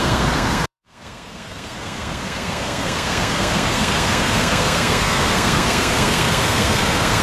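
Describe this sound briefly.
Waterfall rushing, a steady loud wash of falling water.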